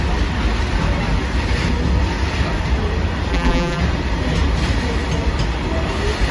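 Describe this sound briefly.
Freight train of car-carrying flat wagons rolling past at speed: a steady, heavy rumble of steel wheels on the rails with a few faint clacks.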